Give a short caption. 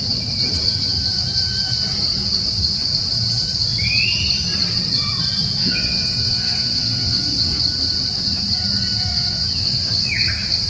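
Steady high-pitched insect drone, with scattered short chirps and calls over it.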